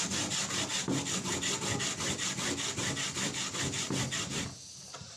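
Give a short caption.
Fresh coconut being grated by hand on a flat metal grater: rapid, continuous back-and-forth scraping strokes.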